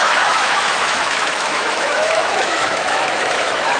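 Audience applauding steadily in a hall, in response to the punchline of a stand-up joke.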